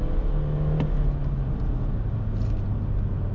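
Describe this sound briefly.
BMW 125d's twin-turbo 2.0-litre four-cylinder diesel engine heard from inside the cabin under full-throttle acceleration from a standstill. Its pitch climbs through each gear and drops back at each automatic upshift.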